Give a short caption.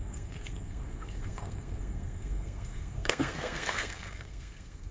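Water splashing and dripping at the side of a small wooden boat as a caught fish is handled at the waterline. A few light knocks and drips come first.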